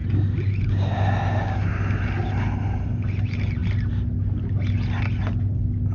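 Outboard motor idling with a steady low hum, and a few light clicks about two-thirds of the way through.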